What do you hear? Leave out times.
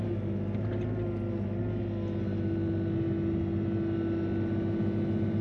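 Excavator's diesel engine and hydraulics running steadily while digging and swinging soil, heard from inside the cab.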